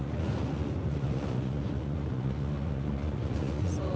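Steady, noisy low drone of a roll-on/roll-off car ferry's engines under way, mixed with wind buffeting the microphone.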